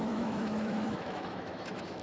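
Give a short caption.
Miniature ride-on live-steam train running along its track: a steady rattle of wheels and cars.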